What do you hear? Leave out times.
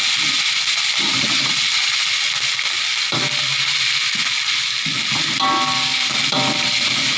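Spice paste of shallots, garlic, galangal, ginger and lemongrass frying in hot oil in a metal wok, sizzling steadily.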